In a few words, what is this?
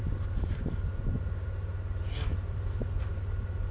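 metal detector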